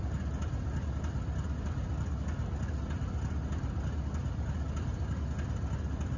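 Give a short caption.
GE ES44AC locomotive's GEVO-12 V-12 diesel idling: a steady low drone that holds an even speed throughout.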